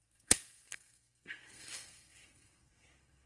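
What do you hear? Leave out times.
Machete chopping a bamboo stalk at its base: one lighter strike.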